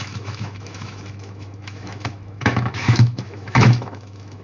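Handling noises at a kitchen worktop: light clicks and scrapes, then three louder knocks close together about three seconds in, over a steady low hum.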